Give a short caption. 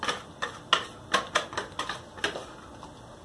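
Stand mixer's wire whisk attachment knocking and scraping against the mixing bowl as cake batter is pushed out of it.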